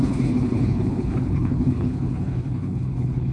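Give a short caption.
A car engine running as the car drives close by and moves off.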